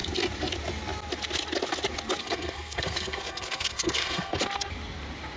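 Cardboard shipping box of antifouling paint being unpacked by hand: irregular rustling, crinkling and small knocks of cardboard and packing, with a sharper knock about four and a half seconds in.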